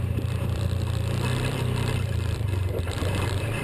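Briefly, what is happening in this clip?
Polaris RZR XP 900's twin-cylinder engine running under changing throttle as the side-by-side drives over rough ground.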